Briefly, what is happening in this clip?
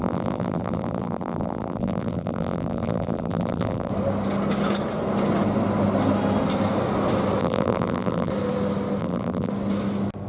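Diesel engines of single-deck buses running as they drive past.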